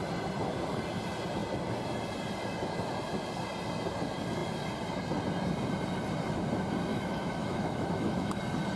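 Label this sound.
freight train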